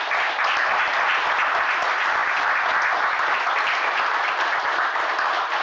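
Audience applauding, loud and steady, many hands clapping.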